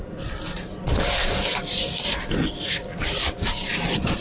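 Irregular rustling and scraping of things being handled, coming in uneven patches from about a second in.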